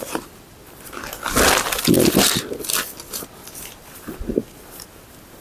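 Sarees being handled, giving a few irregular bursts of rustling and crinkling that are loudest about two seconds in.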